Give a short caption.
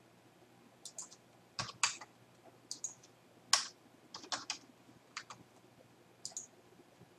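Computer keyboard keystrokes and mouse clicks, scattered single presses and short bursts of a few keys with pauses between them, as numbers are typed into fields.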